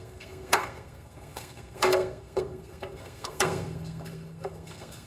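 A series of sharp knocks and clunks, five or so about a second apart and the loudest about two seconds in, from cabinet parts being handled and fitted. A faint low hum sets in about three and a half seconds in.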